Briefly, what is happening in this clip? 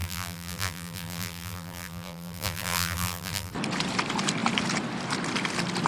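A dog rolling in a muddy puddle, with scattered wet slaps and squelches.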